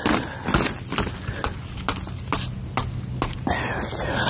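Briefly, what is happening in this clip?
Elephant ear stalks being hacked down.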